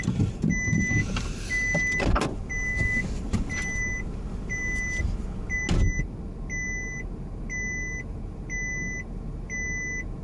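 Car's seatbelt warning chime beeping, a short steady tone repeating about every three-quarters of a second, because the driver's belt is unbuckled. A knock a little over two seconds in and a louder thump about six seconds in, the car door opening and shutting.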